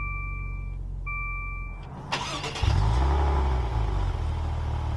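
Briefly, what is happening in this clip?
Three short dashboard chimes.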